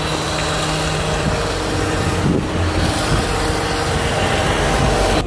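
Outdoor street noise with road traffic running. It cuts off abruptly near the end to a quieter indoor hum.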